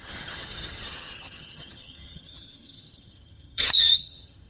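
Whistling firework: a fuse hisses for about three seconds, then near the end the firework goes off with a loud, short, high-pitched whistle.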